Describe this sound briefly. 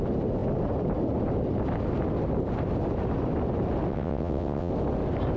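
Steady wind noise on the microphone over the rumble of a boat under way and the rush of water along the hulls.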